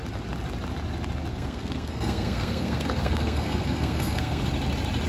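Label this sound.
street traffic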